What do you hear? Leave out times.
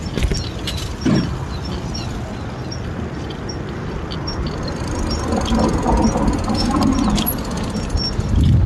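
A bicycle rolling along a concrete sidewalk: a steady rumble of tyres and wind on the microphone.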